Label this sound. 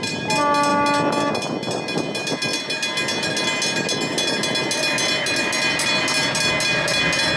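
train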